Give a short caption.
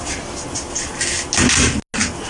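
Kitchen knife cutting meat on a wooden cutting board: a few separate short scraping strokes.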